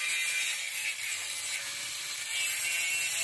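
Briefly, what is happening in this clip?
Electric angle grinder with an abrasive disc grinding the steel edge of a rusty motorcycle fuel tank.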